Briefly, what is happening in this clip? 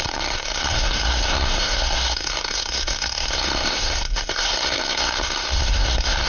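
Loud, steady hissing noise of shop equipment running.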